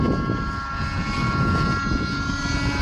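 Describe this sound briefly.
Raptor 50 Titan nitro RC helicopter in flight: its glow engine and rotor whine rise and fall in pitch as it manoeuvres, with wind buffeting the microphone.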